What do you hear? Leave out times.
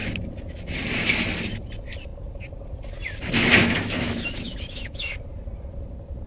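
Bursts of rustling noise outdoors.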